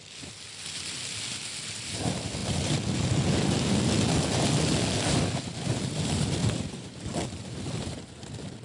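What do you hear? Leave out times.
Strips of shredded paper crumpled and rubbed right against a microphone, giving a dense crackling rustle.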